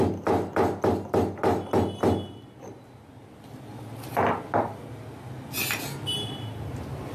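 Cardamom being crushed in a stone mortar with a stone pestle: about a dozen quick, even thuds, roughly four a second, then two more strikes a couple of seconds later. A short clink follows.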